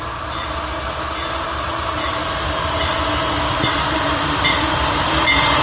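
Approaching diesel freight locomotive, its engine hum and rail noise growing steadily louder, with a few faint clicks in the second half.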